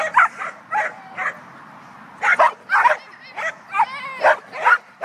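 A small dog yapping over and over in short, sharp, high-pitched barks, about two a second, with a brief pause about one and a half seconds in.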